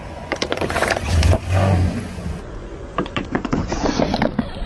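Car tyre rolling over crushed plastic soda bottles on gritty asphalt: a run of sharp plastic cracks and crackles, with a brief low rumble about one and a half seconds in.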